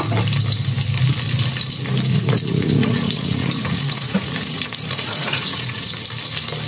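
Sliced shallots, garlic and ginger sizzling in hot ghee and cooking oil, with a steady crackling hiss. A low steady hum runs underneath.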